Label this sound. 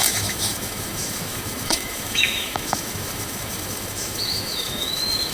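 birds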